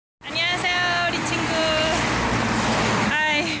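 A car passing on the road, its tyre and engine noise swelling and fading in the middle, under voices talking.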